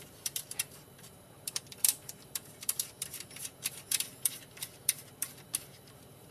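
Irregular light clicks and taps of small metal parts as a circuit board is set onto an aluminium tooling plate and fastened with small thumb-screw standoffs, over a faint steady low hum.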